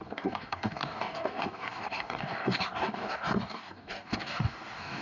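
Irregular clicks, knocks and scrapes as a polystyrene cover piece is handled and pushed into place over a car's blower motor housing, with a sharper knock about three and a half seconds in.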